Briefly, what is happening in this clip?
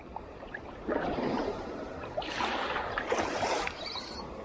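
Small waves washing against the groyne in three surges, one after another.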